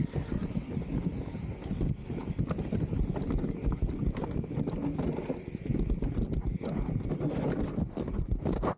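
Salsa Cassidy full-suspension mountain bike rattling and clattering over rough trail: a dense, irregular run of knocks and clicks over a steady noisy rush. The sound cuts out briefly near the end.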